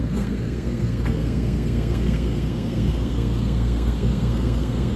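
A steady low mechanical rumble, like a motor running, with a few faint taps over it.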